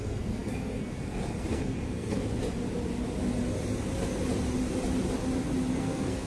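Electric commuter train (KRL) moving slowly through the station, a steady hum over a continuous rail rumble.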